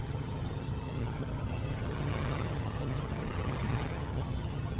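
Road traffic in a dense, slow-moving jam of cars and scooters: a steady low rumble of engines and tyres.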